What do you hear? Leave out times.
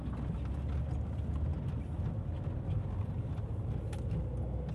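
Car driving, heard from inside the cabin: a steady engine and tyre rumble as it rolls off a gravel shoulder onto the asphalt highway.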